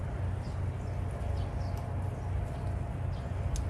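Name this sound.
liquid sloshing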